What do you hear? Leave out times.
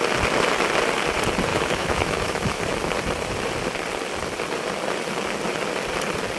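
Steady rain falling on open water, an even hiss of countless drops.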